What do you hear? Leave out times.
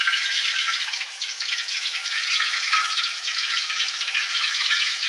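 Crayfish being par-fried in hot oil in a wok: a steady sizzle thick with crackles.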